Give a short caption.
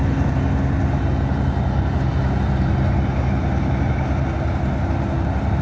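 Kubota DC-35 combine harvester's diesel engine running steadily at high speed while harvesting rice.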